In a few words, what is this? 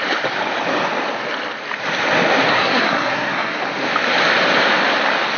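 ocean waves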